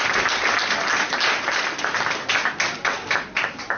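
Many hands clapping and striking in a dense, loud patter that thins into a few separate sharp strikes and stops near the end.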